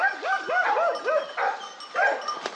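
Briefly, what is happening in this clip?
Hunting hounds baying without a break, many short overlapping yelps and bays.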